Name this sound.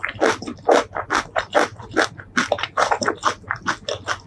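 chewing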